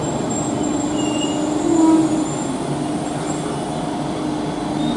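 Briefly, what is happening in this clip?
Cercanías commuter train running through the station with steady rail noise and a high, thin wheel squeal.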